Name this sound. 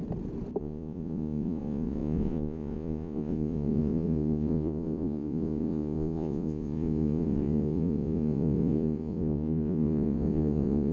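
wind noise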